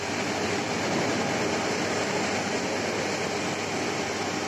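Steady hum and hiss of running machinery and fans.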